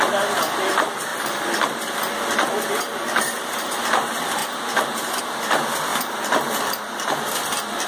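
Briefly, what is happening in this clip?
Long incense stick making machine running, driven by its 3 hp three-phase motor through a crank and connecting rod.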